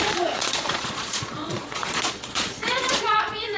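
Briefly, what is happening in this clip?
Young children's voices chattering and exclaiming.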